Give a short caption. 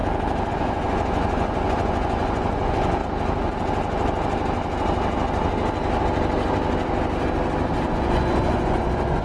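Large biogas generator set's inline multi-cylinder engine running steadily, a loud, even drone with a constant hum.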